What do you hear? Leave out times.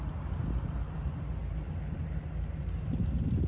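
Road traffic noise: a steady low rumble of passing vehicles.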